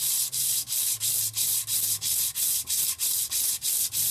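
Strip of abrasive cloth pulled back and forth around a Kohler K341 crankshaft journal, polishing it shoeshine-style: a rhythmic rasping hiss, about three strokes a second.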